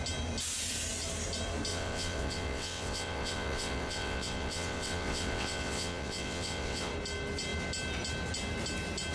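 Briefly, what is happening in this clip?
Diesel freight train passing through a grade crossing.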